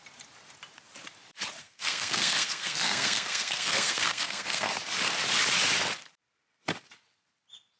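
A nylon stuff sack rustling loudly for about four seconds as it is handled and pulled out of a packed backpack. Then it goes almost quiet, with one sharp knock.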